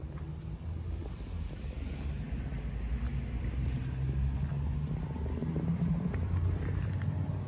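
Low, steady motor-vehicle engine rumble that grows louder through the middle and eases off near the end.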